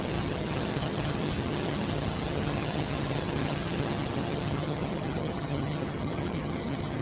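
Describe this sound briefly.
Floodwater rushing and churning in a strong torrent.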